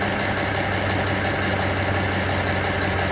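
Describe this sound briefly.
A military 6x6 truck's diesel engine idling steadily.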